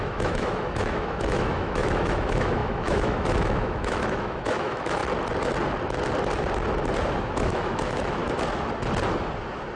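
Explosive demolition charges going off in a rapid, uneven string of sharp cracks for about nine seconds, over a continuous loud rumble as the steel-framed power plant building collapses. The cracks stop near the end and the rumble eases.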